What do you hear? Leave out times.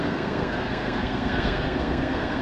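Eurocopter EC135 helicopter with a fenestron tail rotor flying low and slow: a steady rotor and engine sound with a faint high whine.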